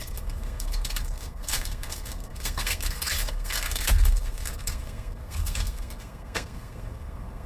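Trading cards being handled, dealt onto a pile and slid in and out of plastic sleeves and a rigid top loader: an irregular run of light clicks, scrapes and rustles of card and plastic, with a few dull bumps on the table, the loudest about four seconds in.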